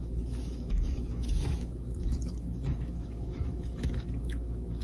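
A person chewing a bite of scallion pancake close to the microphone, with a few small knocks and clicks, the loudest about a second in and again half a second later.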